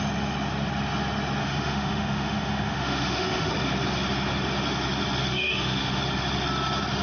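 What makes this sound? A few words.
excavator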